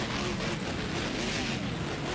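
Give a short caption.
Monster truck engine running loud and revving up and down again and again.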